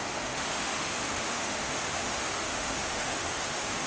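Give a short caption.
Steady, even rush of water pouring over a river weir.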